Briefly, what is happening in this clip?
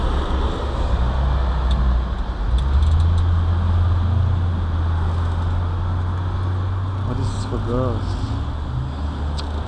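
Street traffic.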